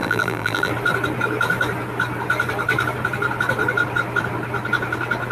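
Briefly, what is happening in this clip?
Low background noise from an open video-call audio line: a steady low hum under faint hiss, with a faint tone pulsing at an even rate.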